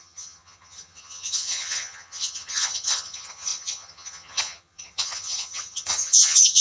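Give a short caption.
Dry leaf litter crackling and rustling in short, irregular bursts as macaques move about on it and handle the leaves.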